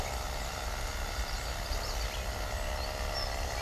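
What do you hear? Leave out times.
Steady outdoor background noise.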